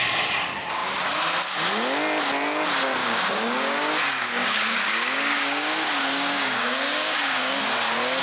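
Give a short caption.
Rally car engines revved up and down hard while sliding: first a Lada 2107 sliding on gravel, its engine pitch rising and falling in long sweeps. After a cut, a BMW E30 drifting on tarmac, engine bouncing in quicker rises and falls against tyre squeal.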